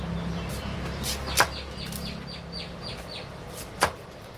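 A heavy knife striking a bamboo tube, two sharp knocks about two seconds apart, with a quick run of about ten crackling ticks after the first as a thin strip splits away along the bamboo.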